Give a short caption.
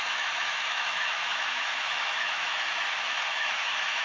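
TT-scale model locomotive running along the layout's track: a steady mechanical whir and rattle of its motor, gears and wheels.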